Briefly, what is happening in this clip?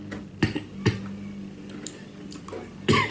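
A person eating, with a few soft mouth clicks.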